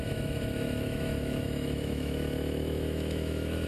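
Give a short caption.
Yamaha Grizzly 700 SE ATV's single-cylinder engine running steadily, loud and close, as the quad rides along a dirt trail.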